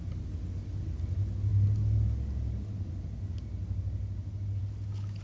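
A low rumble that swells to its loudest about one and a half seconds in, then slowly fades away.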